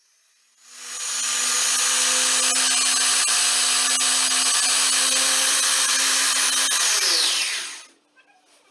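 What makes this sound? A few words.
chain sharpener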